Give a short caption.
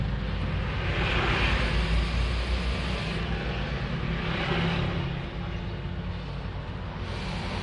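Vaping on a Tesla Terminator 90-watt mod.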